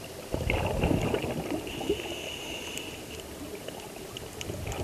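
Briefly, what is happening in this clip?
Scuba breathing through a regulator underwater.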